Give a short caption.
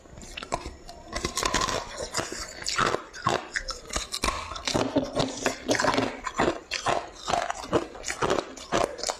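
Hard ice being bitten and chewed: many sharp crunches and cracks in quick succession, with wet chewing between them.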